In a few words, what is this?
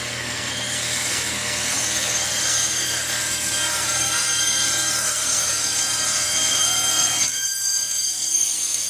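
table saw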